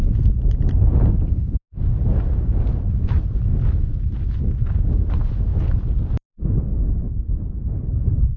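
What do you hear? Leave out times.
Wind buffeting the microphone with a steady low rumble, over footsteps on a moorland path, broken by two short gaps where the footage is cut.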